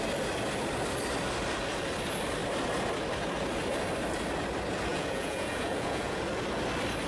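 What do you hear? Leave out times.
Mixed freight cars of a Union Pacific train rolling past: a steady loud rumble and rattle of steel wheels on rail.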